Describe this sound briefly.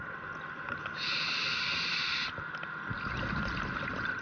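Scuba diver breathing through a regulator underwater.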